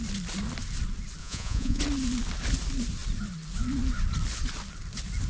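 American bison cows grunting, a series of short, low, wavering grunts: a sign that they are stressed at being separated from the herd.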